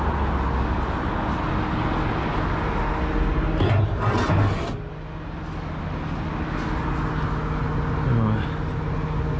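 Heavy recovery truck's diesel engine idling steadily, with the hiss of road traffic behind it.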